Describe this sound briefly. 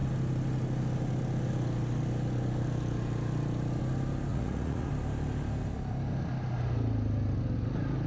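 ATV engine running steadily under way.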